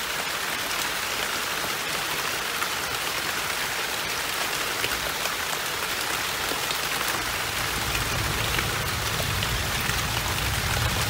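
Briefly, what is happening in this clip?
Steady rain falling during a storm.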